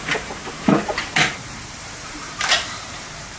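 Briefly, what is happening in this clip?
Domestic hens clucking in short, scattered calls, mixed with a few sharp clicks.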